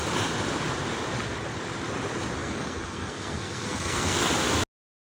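Sea surf washing on a beach, a steady even rush of waves; it cuts off abruptly near the end.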